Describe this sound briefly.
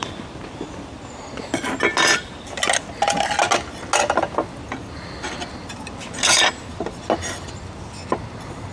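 Flat sheet-metal pieces of a homemade collapsible pot stand clinking, tapping and scraping against each other and the wooden table as they are handled and slotted together.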